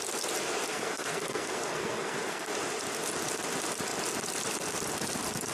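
Blizzard wind with blowing snow: a steady hiss, with a few faint scattered ticks.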